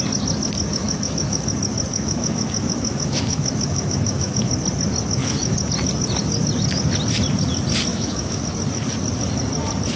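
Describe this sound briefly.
Crickets trilling steadily, a continuous high pulsing chirp.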